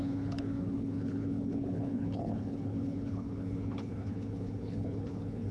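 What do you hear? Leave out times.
Steady low drone of an Airbus A330-200 heard from inside the cabin while it taxis on the ground after landing, its engines running at low power: a constant low hum with a steady tone above it.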